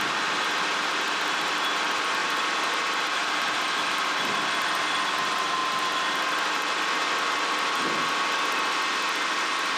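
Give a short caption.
Helicopter in cruise flight heard from inside the cockpit: a steady, even drone of engine and rotor with a constant whine.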